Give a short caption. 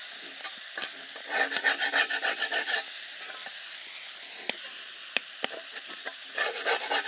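Bacon sizzling and popping in a cast iron skillet over a campfire, a steady frying hiss dotted with small grease pops.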